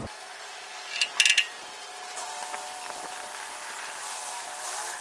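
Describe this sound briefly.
Loader tractor engine running steadily.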